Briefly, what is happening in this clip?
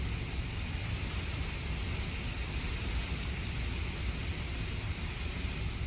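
Steady low rumble with a hiss over it, heard from inside the passenger lounge of the MV Loch Seaforth ferry in a storm: the ship's running engines and the storm outside.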